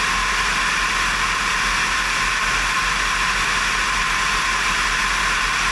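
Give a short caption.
Steady rush of airflow over a wing-mounted camera, mixed with the drone of a Diamond DV20 Katana's Rotax flat-four engine in cruise flight.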